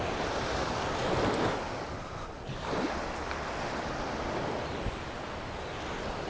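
Small surf breaking and washing up the sand, with wind on the microphone; the sound cuts off suddenly near the end.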